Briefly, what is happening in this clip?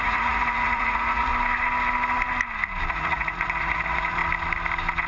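1960 Cooper T-52 Formula Junior's four-cylinder engine at racing speed, heard from the cockpit: the revs rise and fall through the corners.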